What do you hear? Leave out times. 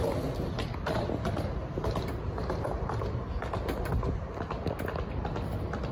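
Skateboard wheels rolling over concrete, with many sharp clacks of the board hitting the pavement.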